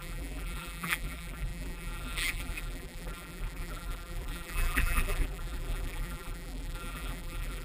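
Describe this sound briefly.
Wind rumbling on the microphone and water lapping at the hull of a small drifting boat.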